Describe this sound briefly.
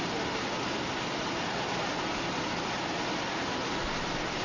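A steady, fairly loud rushing hiss, like a fan or a noisy microphone.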